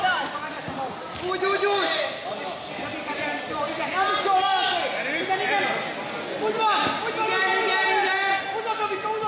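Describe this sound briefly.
Voices calling out across a sports hall.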